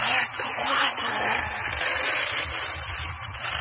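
Breathy, hissing vocal sounds from a 1983 cassette recording of experimental voice work, over steady tape hiss with a thin high whine.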